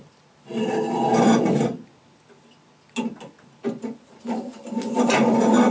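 Fast Flight bowstring thread rasping as it is pulled off the spool and drawn around the posts of an endless-loop string jig. There are two rubbing stretches of about a second each, about a second in and near the end, with a few short scrapes between.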